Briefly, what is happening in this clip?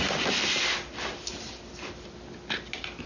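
Gift boxes being handled and set down on a wooden floor.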